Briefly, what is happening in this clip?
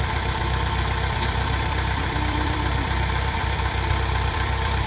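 An engine idling steadily.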